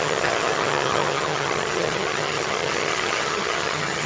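A steady, even hiss of outdoor background noise with no distinct events.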